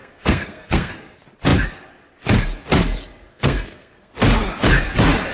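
Taped fists punching a hanging heavy bag: a run of dull thuds, spaced out at first, then coming faster, about three a second, in the second half.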